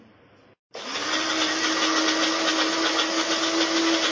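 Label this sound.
mixer grinder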